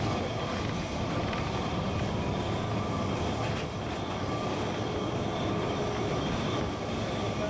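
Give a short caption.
Lisbon 'remodelado' electric tram running, heard from the driver's cab: a steady rumble of wheels on rails.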